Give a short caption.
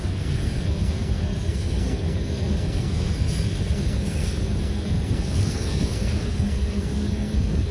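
Freight cars rolling past on the rails: a steady rumble of steel wheels on track, with a few sharp clicks and knocks scattered through it.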